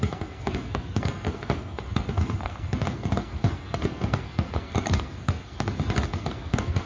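Aerial fireworks shells bursting in quick succession: a dense, unbroken run of bangs, several a second.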